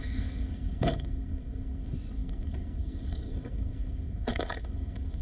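Clear plastic tackle box being handled and opened: two sharp plastic clicks, one about a second in and a louder one near the end, as the latches snap. A steady low wind rumble on the microphone runs underneath.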